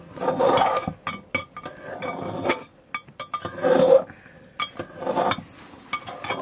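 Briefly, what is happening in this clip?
A metal spoon stirring in a metal cooking pot, clinking and scraping against its sides and bottom in quick, uneven strokes.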